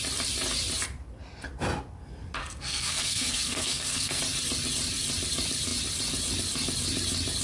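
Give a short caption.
A wood-and-brass ring rubbed back and forth by hand on a sheet of 1200-grit sandpaper laid flat, a steady scratchy rasp.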